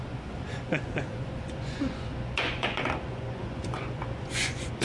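Foosball game in play: sharp, irregular clicks and knocks of the hard ball being struck by the players on the rods and rattling around the table, two about a second in, a quick cluster midway and another sharp pair near the end.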